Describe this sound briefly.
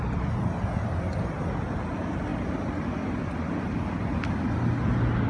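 Steady low rumbling hum with a wash of noise, unchanging throughout, with a couple of faint ticks.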